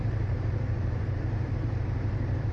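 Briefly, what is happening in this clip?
Diesel locomotive idling with a steady low rumble.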